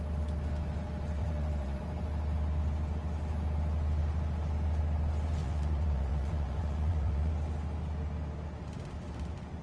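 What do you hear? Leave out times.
Scania L94UB bus heard from inside the cabin: its nine-litre five-cylinder diesel drones under load.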